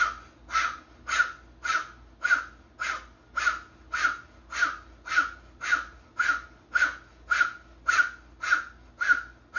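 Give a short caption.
Kundalini breath of fire done through an O-shaped mouth.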